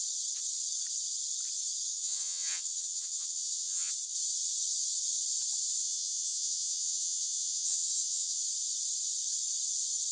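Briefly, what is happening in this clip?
A steady, high-pitched insect chorus, with a few light clicks and rustles of bamboo strips being threaded into a woven basket.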